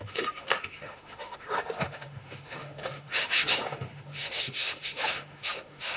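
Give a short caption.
An abrasive scuffing pad scrubbing over a leather shoe upper in quick repeated strokes, sanding the cracked leather smooth before a finishing coat is applied.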